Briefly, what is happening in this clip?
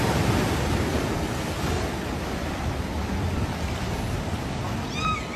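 Rushing floodwater and heavy splashing as an SUV ploughs through a flooded ford.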